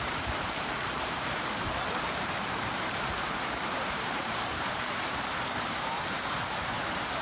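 A row of fountain water jets splashing down into a pool, a steady rushing hiss of falling water.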